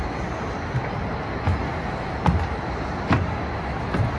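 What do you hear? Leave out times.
Footsteps at a walking pace.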